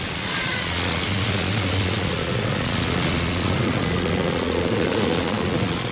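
Self-serve car wash high-pressure wand spraying water onto a pickup truck: a steady hiss of spray with a low, steady hum underneath.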